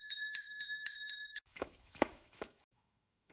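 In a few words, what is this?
school bell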